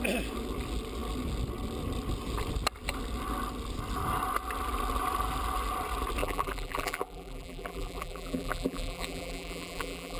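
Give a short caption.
Mountain bike ridden over a rough stony and gravel track, its tyres crunching and frame and parts rattling with frequent sharp knocks, under heavy wind rumble on the helmet or bar-mounted camera's microphone.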